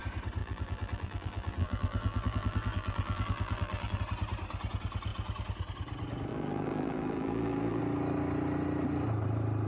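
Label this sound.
motorcycle engine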